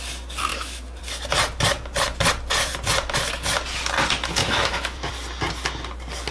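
Paintbrush scrubbing and dabbing paint onto textured foam in a run of short, irregular scratchy strokes, over a steady low hum.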